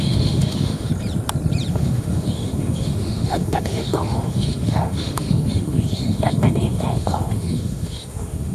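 Birds calling: a dense run of rapid high chirps throughout, with a few short, lower clucking calls between about three and a half and seven and a half seconds in, over a steady low rumble.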